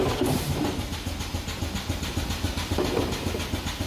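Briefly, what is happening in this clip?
Bottle-packaging conveyor and its machinery running with a steady fast rattle, broken by a few short clatters of plastic bottles being handled on the line.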